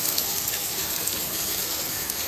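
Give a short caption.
Heavy downpour of rain, a steady even hiss.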